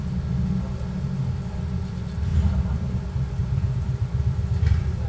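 Low, steady mechanical hum and rumble from a Wurlitzer OMT CD 1015 jukebox's CD-changer mechanism as it loads the selected disc.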